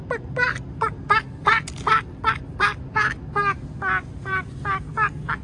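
Duck quacking over and over in a fast, even series, about three to four quacks a second, slowing slightly near the end.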